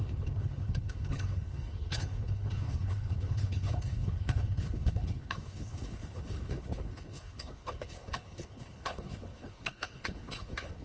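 A wooden pestle knocks and pounds in a large earthenware mortar, mixing papaya salad, as a series of uneven sharp knocks that come thickest in the second half. Under the first half there is a steady low rumble that drops away about halfway through.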